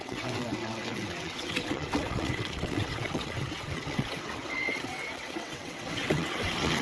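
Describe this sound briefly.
Sea water sloshing and splashing around a small fishing boat as fish are scooped out of the net with a long-handled dip net.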